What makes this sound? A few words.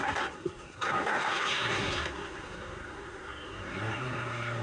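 car engine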